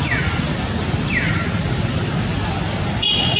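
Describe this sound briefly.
Two short falling bird whistles.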